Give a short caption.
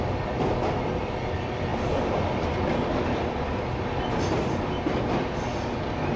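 Passenger train running on the rails: a loud, steady rumble with wheel clatter.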